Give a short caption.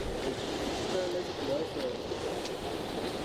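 Steady rushing of a rocky creek's water.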